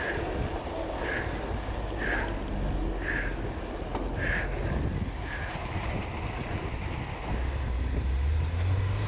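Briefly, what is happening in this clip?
Wind buffeting the microphone and tyre noise of a 29-inch mountain bike rolling along a paved street, with gusty low rumbles.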